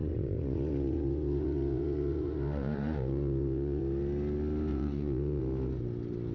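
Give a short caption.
Pit bike engine heard from on the bike, revving hard while racing over a dirt track.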